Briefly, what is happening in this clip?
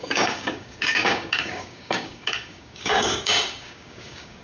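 Metal brick carrier clanking and scraping against a row of bricks as it is clamped on and lifted, with the bricks clinking and grinding against one another.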